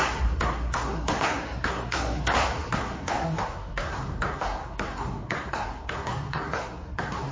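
Table tennis backhand rally: the celluloid-type ball clicking off the rackets and the table in a steady, even rhythm of about three hits a second.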